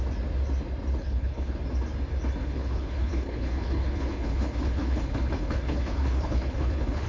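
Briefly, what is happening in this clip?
A train passing close by at speed.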